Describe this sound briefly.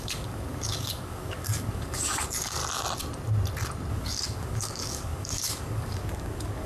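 Pomeranian dog biting and chewing watermelon: irregular wet crunches and smacks of small bites.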